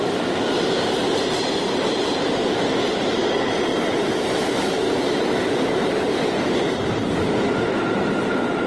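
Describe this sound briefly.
R179 subway train moving along the platform in an underground station: a loud, steady rumble and clatter of wheels on rail, with a high motor whine that holds a steady pitch.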